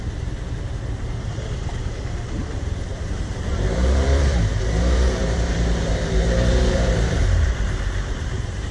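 BMW F800GS parallel-twin motorcycle engine pulling away, its pitch climbing and dropping several times as it goes up through the gears from about three seconds in, over a steady low rumble.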